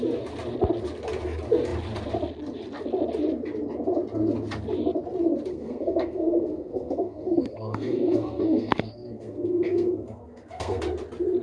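Many domestic highflyer pigeons cooing in a small loft, their calls overlapping in a steady, continuous warble.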